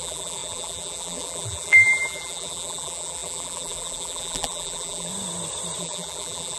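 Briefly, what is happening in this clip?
Crickets chirring steadily at a high pitch.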